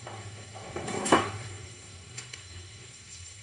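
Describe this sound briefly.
Metal spoon stirring and scraping chopped onion, green chilli and ginger-garlic paste around a non-stick frying pan in hot oil, over a faint steady sizzle.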